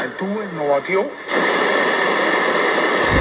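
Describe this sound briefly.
A Marc Pathfinder NR-52F1 multiband receiver's speaker while the shortwave dial is tuned by hand.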